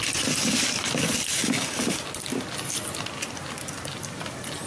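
Young macaques eating a crumbly snack from plates, with light clicks, crackles and rustles of handling and chewing, busiest in the first two seconds and fading after.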